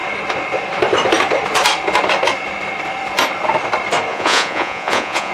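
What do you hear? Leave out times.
Circle-cutting shear running with a steady machine hum.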